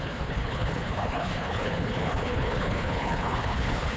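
Steady, even rushing background noise of a large indoor store, from the ventilation and the trickle of an indoor trout pond's water feature.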